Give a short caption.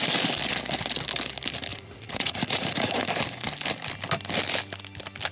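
Clear plastic LEGO parts bag crinkling as it is handled and torn open.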